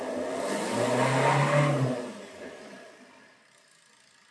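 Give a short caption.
Common-rail diesel engine revved from idle to wide open throttle.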